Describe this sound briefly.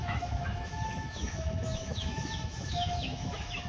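Outdoor ambience of birds calling, many short high calls and short held notes repeating throughout, over a steady low rumble.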